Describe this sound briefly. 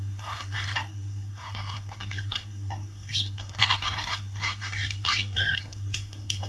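Budgerigars chattering: quick chirps, clicks and scratchy warbled notes in short bursts.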